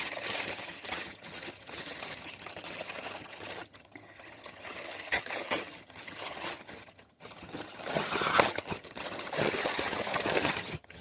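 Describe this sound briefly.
Plastic wrapping crinkling and rustling as it is handled and pulled off a wooden hairbrush, with brief pauses.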